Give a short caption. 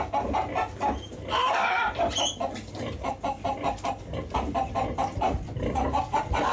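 Farm animal calls.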